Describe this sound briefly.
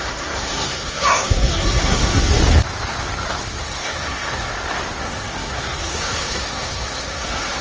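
Wind rushing over the microphone and skis hissing over packed snow while skiing.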